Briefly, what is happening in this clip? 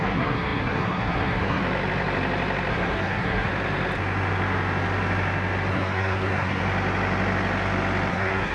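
Compact tractor engine (RK 37) running steadily.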